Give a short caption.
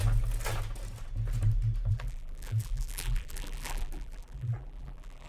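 Hockey trading cards being handled, flipped through and stacked, the card stock rustling and clicking in many short bursts. A low hum runs underneath.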